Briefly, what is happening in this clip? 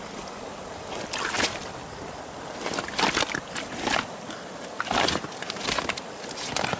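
Shallow stream water sloshing and splashing as a person wades and rinses a large freshwater mussel in it.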